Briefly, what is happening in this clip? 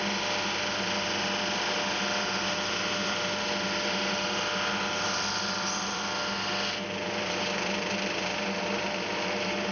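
Jet 16-32 Plus drum sander running steadily just after being switched on: a constant machine hum with a couple of steady tones over a broad hiss.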